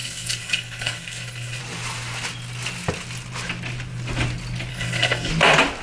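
Keys jingling and scraping at an apartment door lock, with a click about three seconds in and a loud sharp clack of the lock near the end. A steady low hum runs underneath.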